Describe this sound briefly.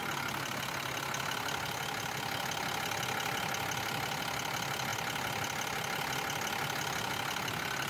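International DT466 7.6-litre inline-six diesel engine of a 2001 International 4900 dump truck idling steadily.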